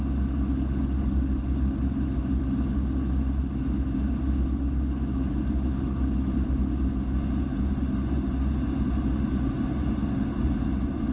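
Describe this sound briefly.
A Cessna 172's piston engine and propeller droning steadily in flight, heard from inside the cabin.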